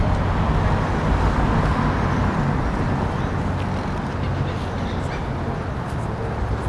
Soundscapes > Urban
20250312 UpperPartJardinsMontbau traffic animals workers lessPleasant noisy
animals, Montbau, noisy